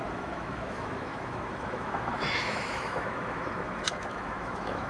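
Steady background rumble, with a short hissing exhale about two and a half seconds in as a heavy spring hand gripper is squeezed at full strain, and a single sharp click about four seconds in.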